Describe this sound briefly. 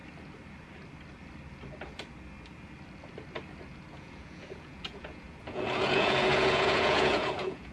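Electric sewing machine stitching fabric in short runs.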